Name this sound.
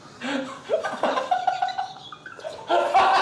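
laughter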